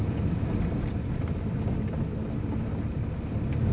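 Cab noise of a heavy pickup truck driving on a snow-covered road: a steady low rumble of engine and road noise. Near the end it grows louder into a steadier, deeper drone.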